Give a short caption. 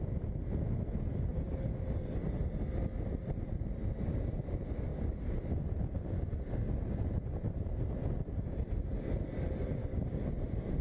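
Wind rushing over the microphone of a Kawasaki Ninja 650 cruising at highway speed, with the steady drone of its parallel-twin engine underneath.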